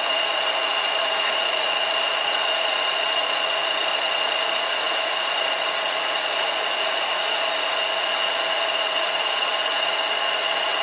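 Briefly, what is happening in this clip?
A vintage Karger lathe running under a frequency drive (VFD) while turning a metal workpiece: a steady whine of motor and spindle over the noise of the cut.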